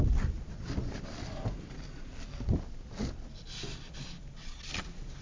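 A single heavy thump about a third of half a second in, then a few light knocks and a soft paper rustle around three and a half seconds in as sheets of paper on a desk are handled.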